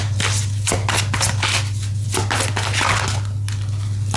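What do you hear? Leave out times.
Tarot cards being shuffled and handled: an irregular run of soft sharp snaps and flutters, over a steady low hum.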